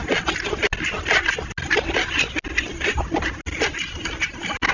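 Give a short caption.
Fingers squishing and kneading rice with curry on a plate by hand: a continuous run of faint, irregular soft clicks.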